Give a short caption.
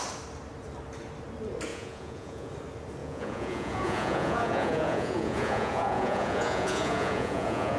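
Sharp cracks of a driver striking golf balls.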